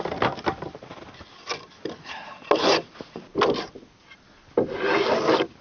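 Wooden boards being handled on a snowy lumber stack: irregular scraping of wood on wood with a few sharp knocks, and a longer scrape near the end.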